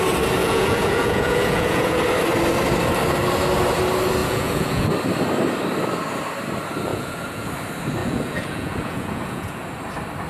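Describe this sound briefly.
Seibu 20000 series train's Hitachi IGBT-VVVF inverter and traction motors pulling away from the platform.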